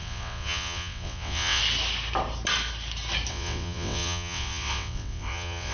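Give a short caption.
Hand tools and flange nuts clinking and knocking against the exhaust flange studs as the diesel particulate filter is unbolted under a Ford F350. Scattered metallic clinks.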